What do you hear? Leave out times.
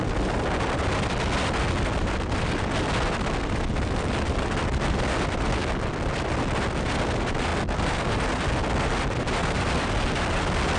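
Heavy wind buffeting on the microphone of a camera held out of the window of a moving steam-hauled train.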